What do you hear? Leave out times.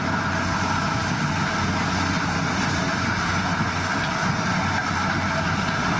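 Corn combine harvester running steadily as it cuts standing corn, its diesel engine and machinery giving an even, unbroken mechanical noise with a low hum underneath.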